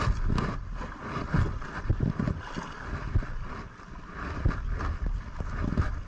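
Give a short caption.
Wind buffeting the microphone and water slapping against a small outrigger fishing boat, gusting up and down, while a spinning reel is cast and cranked.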